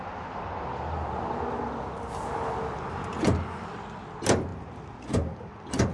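Controls of a 1990 Cushman Titan electric shop truck being worked by hand: four sharp clunks about a second apart, after a few seconds of steady background noise.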